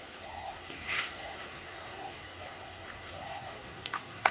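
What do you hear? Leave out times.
Bird calling in a few short, gliding notes over a steady outdoor hiss.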